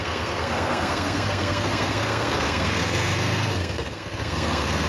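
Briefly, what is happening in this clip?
Kawasaki EN 500 parallel-twin motorcycle engine running under way, with road and wind noise.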